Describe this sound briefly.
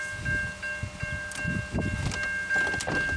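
Rails ringing with several steady, high metallic tones as a freight train approaches, over gusts of wind on the microphone and a few sharp clicks.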